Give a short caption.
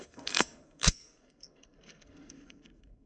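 Footsteps crunching on snow.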